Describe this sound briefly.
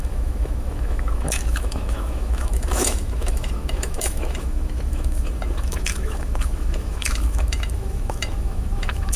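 Close-miked chewing of food.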